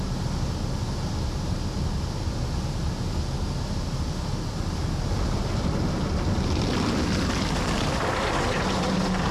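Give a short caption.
Automatic car wash heard from inside the car: a steady rush of water spray and cloth brushes washing over the body and windshield, over a low machinery rumble.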